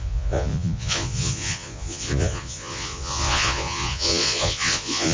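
Handling noise from hands-on work right beside the microphone: cloth rustling, with scattered clicks and knocks. The sharpest click comes about a second in, and a duller thump comes a little after two seconds.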